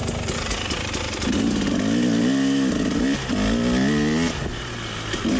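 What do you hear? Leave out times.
Dirt bike engine running steadily.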